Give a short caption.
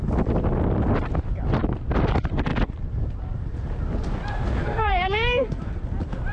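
Grey horse galloping on grass, its hoofbeats thudding under heavy wind buffeting on the microphone.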